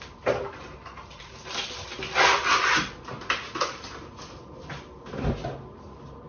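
Kitchen handling sounds: a rustle of cardboard packaging, scattered knocks and clicks on the worktop, then a low thump as the fridge door is pulled open near the end.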